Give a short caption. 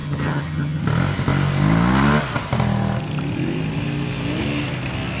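Vintage trials motorcycle engine pulling at low revs as the bike climbs a steep section.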